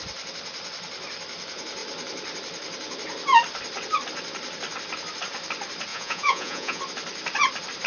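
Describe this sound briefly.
Small gas-fired model steam boiler and single-cylinder table engine running with a steady hiss.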